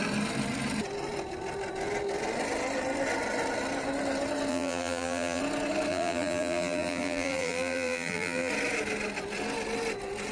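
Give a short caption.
Radio-controlled rock crawler's 550 brushed electric motor and gear drivetrain whining as it crawls over rock, the pitch rising and falling with the throttle.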